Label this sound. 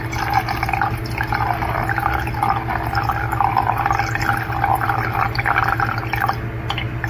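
liquid pouring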